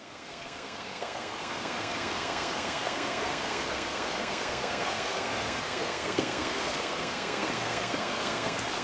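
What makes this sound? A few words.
stream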